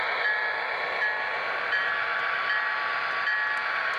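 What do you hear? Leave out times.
HO scale model diesel locomotive and double-deck commuter cars running along the track.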